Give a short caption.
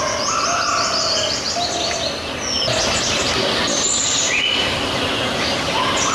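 Forest ambience with several birds chirping and calling over one another, mostly short high notes.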